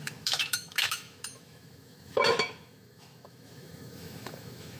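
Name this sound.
cooking pot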